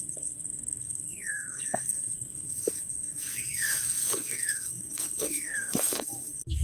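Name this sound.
insects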